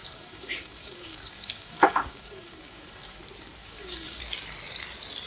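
Strips of fresh tofu deep-frying in hot oil, a steady sizzle full of small crackles that grows louder about three and a half seconds in as they fry crisp. A short knock about one and a half seconds in.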